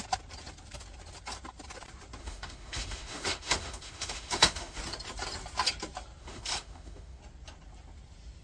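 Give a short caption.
Irregular clicks, taps and rattles of wiring being unplugged from the CD drives in a steel computer tower: plastic power and data connectors pulled free, with cables and the metal chassis knocked as hands work inside.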